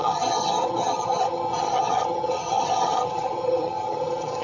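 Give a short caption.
Wood lathe running with a steady motor whine while turning tools cut the spinning bubinga-and-ash segmented blank in irregular short bursts of scraping, hissing cutting noise.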